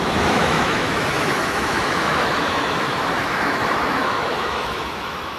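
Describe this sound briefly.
Electric regional multiple-unit train passing close by at speed.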